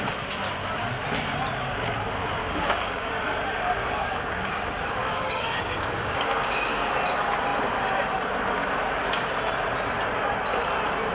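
Street crowd shouting and yelling, with scattered sharp bangs and cracks amid the flare smoke and thrown debris.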